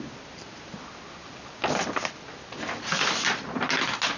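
Desk handling noises: a quiet first two seconds, then a brief rustle with a soft knock, followed by a longer run of rustling and light clicks and knocks, as the pen is put away and things on the desk are moved.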